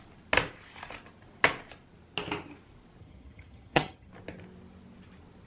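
Bottom case of an Acer Aspire One Cloudbook 11 laptop being pried off its palm rest with a flat metal pry tool: its plastic retaining clips snap loose one after another, about six sharp clicks spread over several seconds.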